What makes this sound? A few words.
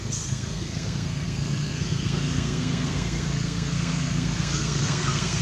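engine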